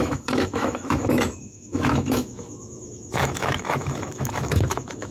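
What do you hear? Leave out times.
Steady high trill of crickets throughout.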